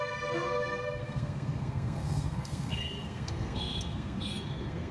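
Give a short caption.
Roadside traffic running steadily, with vehicle horns honking: several short toots.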